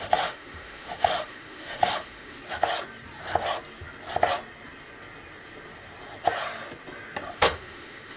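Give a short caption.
Chef's knife cutting on a wooden cutting board, each stroke ending in a knock of the blade on the wood.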